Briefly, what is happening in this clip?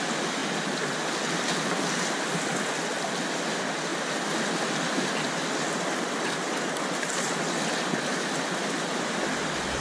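Whitewater rapids rushing loudly and steadily around the kayak.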